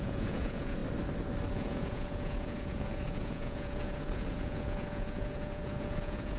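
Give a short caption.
BMW motorcycle at highway speed, about 120 km/h: heavy wind rushing over the rider's helmet microphone, with the engine running steadily underneath, its note drifting slightly in pitch.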